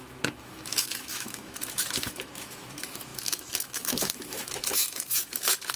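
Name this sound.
foil wrapper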